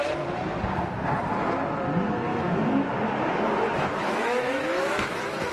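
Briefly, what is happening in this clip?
Two drift cars in a tandem drift: their engines rev hard over and over, the pitch repeatedly climbing and dropping, over a steady hiss of spinning, squealing tyres.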